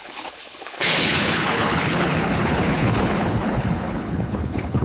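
A sudden thunderclap about half a second in, followed by a long, rolling rumble of thunder. Under it, the hoofbeats of a herd of horses breaking into a gallop.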